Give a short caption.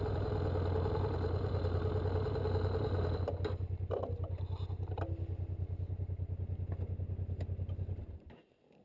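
Motorcycle engine and wind noise heard from the rider's seat as the bike slows.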